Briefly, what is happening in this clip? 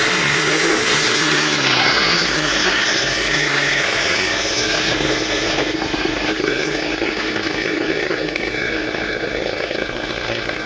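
Indo Farm 3055 tractor's diesel engine running steadily as it pulls a disc harrow through the soil.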